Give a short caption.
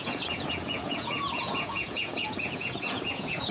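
Ducklings and chicks peeping as they peck at feed, in quick trains of high, rapid peeps over a constant chatter of smaller calls.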